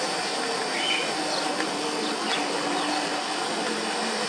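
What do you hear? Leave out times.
Outdoor background.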